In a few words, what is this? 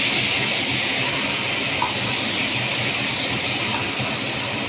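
frying food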